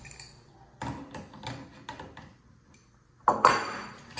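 Light metallic clicks and clinks as a screwdriver is turned through the ports of a hybrid muzzle brake to unscrew it from a Ruger Precision Rifle's barrel. A louder, ringing metal clack just before three and a half seconds in as a part is set down on the wooden tabletop.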